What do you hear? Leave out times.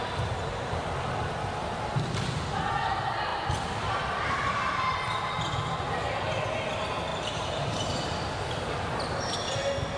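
Volleyball being played in a large sports hall: the ball is struck and hits the floor among players' and spectators' voices.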